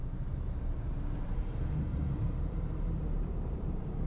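Steady low rumble of engine and tyre noise heard inside a Toyota Fortuner SUV's cabin while cruising on a wet road.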